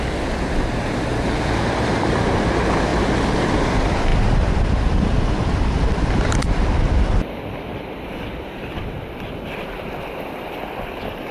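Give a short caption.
Sea waves breaking and washing over a rocky cobble shore, swelling and ebbing.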